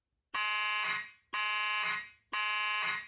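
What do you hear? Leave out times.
Simplex 2901-9833 fire alarm horn sounding in the three-blast temporal (code 3) evacuation pattern.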